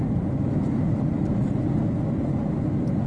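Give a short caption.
Airliner cabin noise: the steady, low-pitched noise of the engines and airflow heard inside a passenger jet's cabin, unchanging throughout.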